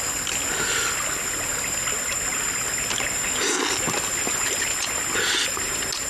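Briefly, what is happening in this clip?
Eating boiled snails and crabs by hand: many sharp clicks and cracks of shell as the meat is picked out.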